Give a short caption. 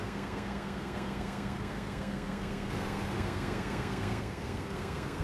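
Water rushing over a spillway into the river.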